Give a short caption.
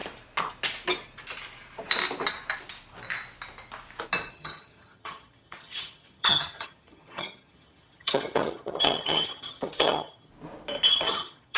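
Dishes, chopsticks and glasses clinking and clattering as they are cleared and stacked, in quick irregular knocks.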